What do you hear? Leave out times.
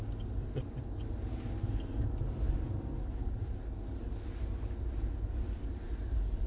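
Ineos Grenadier 4x4 driving along a dirt trail, heard from inside the cabin: a steady low rumble of engine and drivetrain, with a few light knocks from the rough track.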